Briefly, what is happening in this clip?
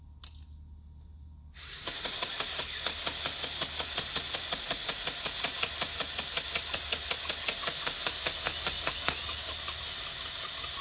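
Power drill turning an auger bit down into hard, dry dirt, running steadily with two brief louder surges.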